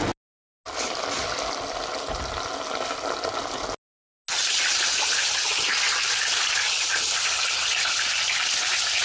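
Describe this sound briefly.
Chicken and onion yassa sauce sizzling in a pot over medium heat: a steady, fine crackling hiss.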